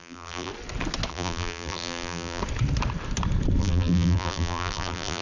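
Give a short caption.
Footsteps through grass and brush with camera handling noise.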